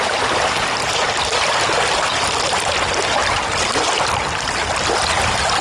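Small waves lapping and splashing against a rocky lakeshore: a steady wash with irregular small splashes.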